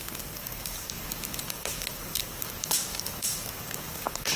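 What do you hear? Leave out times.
Wood campfire crackling, with irregular sharp snaps and pops.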